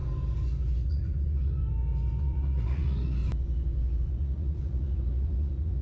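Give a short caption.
Steady low rumble of a passenger ferry's engines under way, heard inside the cabin.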